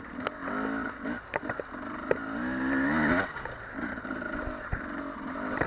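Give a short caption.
Two-stroke enduro motorcycle engine revving up and down under load on a steep, rocky climb, with sharp knocks from the bike hitting rocks here and there.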